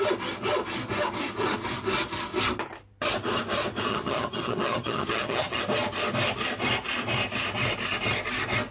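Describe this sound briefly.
Hand saw cutting plywood in quick, even strokes, trimming a piece flush.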